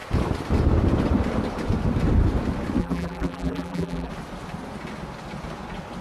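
Heavy rain pouring off a corrugated roof with a steady hiss, and a loud roll of thunder that breaks in just after the start, rumbles for about three seconds and fades away.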